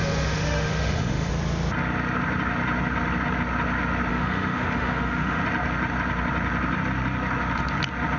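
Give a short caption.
Zero-turn riding mower engines running steadily while mowing.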